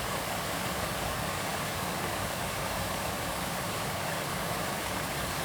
茅埔坑溪生態公園, Nantou County - Stream
Stream
Zoom H2n MS+XY